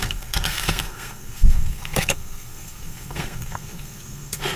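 Computer keyboard typing: scattered short key clicks, with one louder thump about one and a half seconds in.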